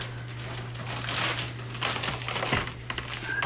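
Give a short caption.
Plastic wrapping and tubing of a balloon catheter kit crinkling and rustling in irregular bursts as gloved hands unwrap it, over a steady low hum.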